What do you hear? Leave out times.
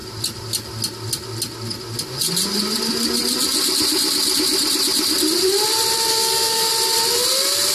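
Sailboat's rebuilt electric inboard motor spinning up on its first test run.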